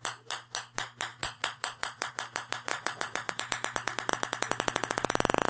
Soundscapes > Indoors
A general/plastic ping pong ball bounces on a concrete floor. Microphone held in hand chases the bouncing ball. Sound edited to remove the noise, meta tags etc. On each bounce, the repetition time reduces, i.e. ball gradually hits the floor faster and faster, and it ultimately comes into silence.